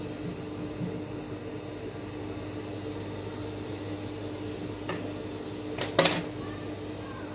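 Steady electric hum with a low drone, and a brief sharp clatter about six seconds in, like a hard object knocked or picked up on the sewing table.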